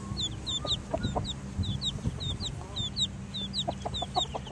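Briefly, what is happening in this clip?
A brood of Transylvanian Naked Neck chicks peeping nonstop in short, high cheeps. A mother hen clucks lower now and then.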